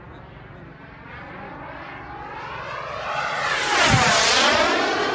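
Radio-controlled model jet making a fast low pass: the sound of its motor and rushing air swells over about three seconds, peaks about four seconds in with a sweeping change in tone as it goes by, then begins to fade.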